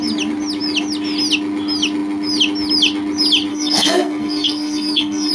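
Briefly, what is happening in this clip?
Young chicks peeping.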